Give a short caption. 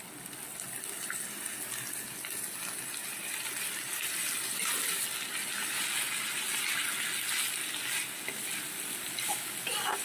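Chopped banana flower sizzling in hot oil in an iron kadhai as it is stir-fried, with the metal spatula scraping and tapping against the pan now and then.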